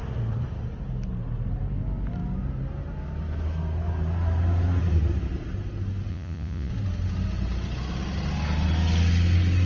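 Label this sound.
car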